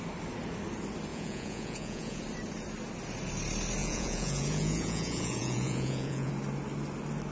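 Road traffic noise with a car driving past close by: its tyre and engine noise swells about three and a half seconds in, then drops slightly in pitch and fades near the end.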